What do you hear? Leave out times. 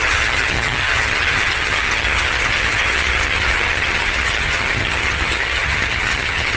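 The trio's final held chord rings briefly.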